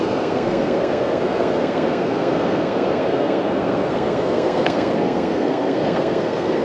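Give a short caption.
Steady rushing of water from a large river weir running high after rain.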